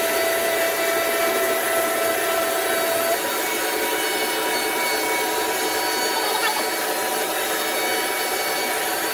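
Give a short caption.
Horizontal band sawmill cutting lengthwise through a log: a steady sawing noise of the band blade in the wood.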